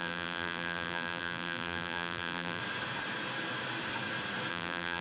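Sliced onions frying in a little oil in a pan heating on full gas, giving a steady, even hiss.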